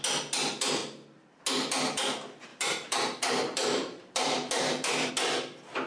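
Hammer blows on a chisel splitting the seam of a Land Rover Defender's aluminium seat-box panel. The strikes come quickly, about four a second, each with a short ringing note, and pause briefly about one and a half seconds in.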